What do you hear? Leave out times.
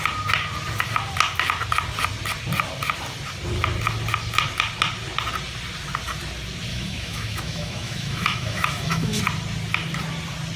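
A kitchen knife slicing fresh ginger on a plastic cutting board: quick, irregular taps of the blade hitting the board.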